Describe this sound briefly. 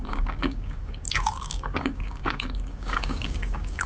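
Close-miked chewing of soft dark chocolate cheesecake: irregular wet clicks, smacks and small crackles from the mouth, with a few soft low thumps.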